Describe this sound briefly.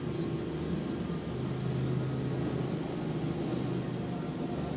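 Steady low mechanical hum with a rumble beneath it.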